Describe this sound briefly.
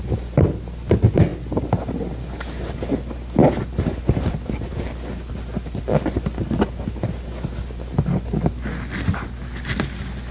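A leather upholstery cover being handled and pulled by hand while buttons are tufted into it.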